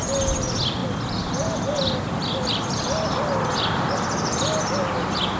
Rede, Vila Marim, Portugal Mapa Sonoro do Rio Douro Douro River Sound Map